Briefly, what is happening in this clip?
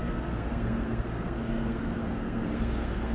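Steady low hum of a stopped Hankyu electric commuter train standing at the platform with its doors open, its onboard equipment and air conditioning running.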